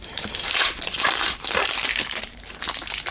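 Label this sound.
foil wrapper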